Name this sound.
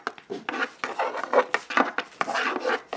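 child's voice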